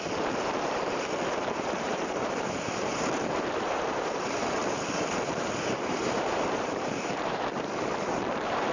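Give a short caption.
Steady rush of wind and road noise at a camera mounted on the outside of a moving car, with no clear engine note or sudden events.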